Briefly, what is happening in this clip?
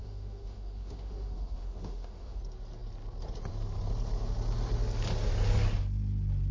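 Tata Nano's small two-cylinder engine pulling the car up a dirt track, its low rumble growing louder as it approaches.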